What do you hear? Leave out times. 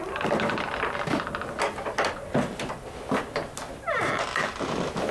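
Irregular knocks and clatter, like doors and cupboards being handled.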